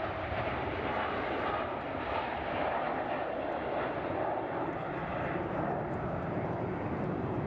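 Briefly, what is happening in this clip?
Jet engines of a four-engined Boeing 747 running steadily as it taxis, a continuous broad roar with no change in level.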